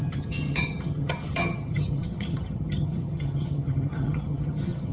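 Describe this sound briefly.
Metal chopsticks and a spoon clinking and scraping against a stainless steel bowl of barley rice and vegetables, in scattered irregular clinks over a steady low hum.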